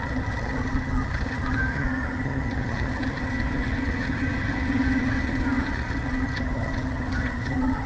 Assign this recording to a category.
Soundscapes > Nature